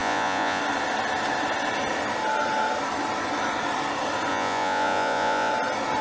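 Handheld craft heat tool blowing a steady stream of air, an even hiss with a faint motor whine, drying wet liquid acrylic paint on paper.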